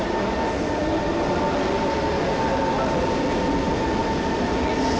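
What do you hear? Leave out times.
North-South Line MRT train pulling out of the station and gathering speed. Its electric drive whines, the tones gliding in pitch over a steady rumble of running noise.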